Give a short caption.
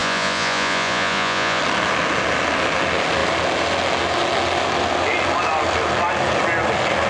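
A field of Bandolero race cars running on an oval track, their small engines making a steady, loud drone, with voices mixed in.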